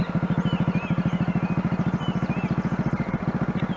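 Royal Enfield Bullet's single-cylinder engine running at a steady cruise with a fast, even beat, and small birds chirping over it.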